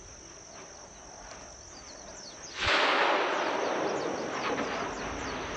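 Volcanic explosion during the 2018 Kīlauea eruption: a sudden sharp boom about two and a half seconds in, followed by a long rushing rumble that slowly fades. Before it, and faintly under it, runs a steady high-pitched hum with short falling chirps.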